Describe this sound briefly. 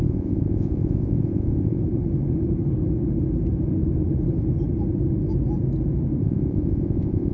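Steady, loud cabin noise of a Boeing 737-8 airliner in flight, heard from a window seat: a deep rumble of the engines and the airflow over the fuselage.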